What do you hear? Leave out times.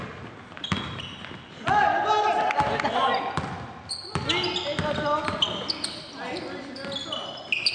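A basketball bouncing on a hardwood gym floor during play, with players' voices calling out throughout and ringing off the walls of the large hall.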